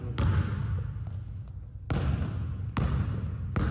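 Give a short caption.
A basketball bouncing on a hardwood gym floor as it is dribbled.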